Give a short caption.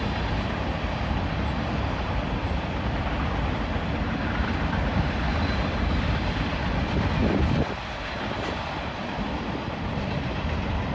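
Freight cars of a passing freight train rolling along the track: a steady low rumble of wheels on rail.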